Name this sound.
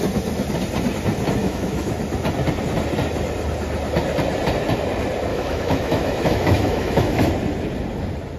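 steam train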